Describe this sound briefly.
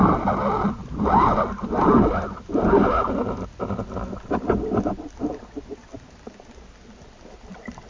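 Water splashing and sloshing around a spearfisher at the surface as he hauls in a speared fish on the spear's line.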